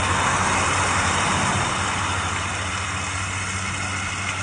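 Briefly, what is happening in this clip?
Steady hiss of a portable gas canister stove burning under a lidded frying pan, over a low steady hum.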